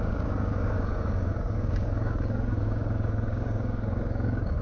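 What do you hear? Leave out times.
Off-road motorcycle engine running as the bike rides along a dirt trail.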